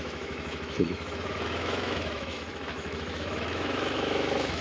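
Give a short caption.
Small petrol engine of a gearless scooter running as it pulls away slowly.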